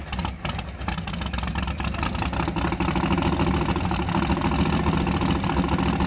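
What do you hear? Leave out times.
ProCharger F-1X supercharged Hemi V8 of an X275 drag-radial Dodge Challenger running steadily at the starting line.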